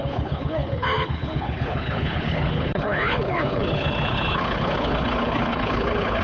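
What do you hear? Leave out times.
Roadside traffic: a vehicle engine running with a steady low rumble.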